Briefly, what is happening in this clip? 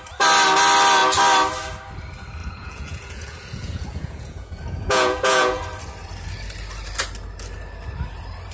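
Train air horn sounding a chord of several steady tones.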